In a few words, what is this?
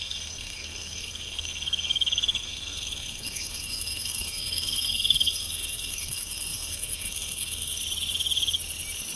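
insects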